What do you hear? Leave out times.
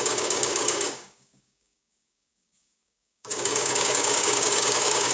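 Overlocker (serger) running in two spells.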